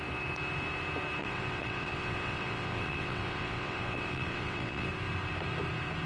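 A steady machine drone with a constant thin high whine, and a couple of light clicks as a screwdriver works the screws of a car's HVAC blower motor housing.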